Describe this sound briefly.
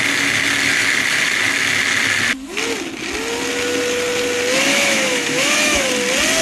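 Brushless electric motors of a 3D-printed 1/8-scale RC car spinning the drivetrain with the wheels off the ground, a steady high-speed whir.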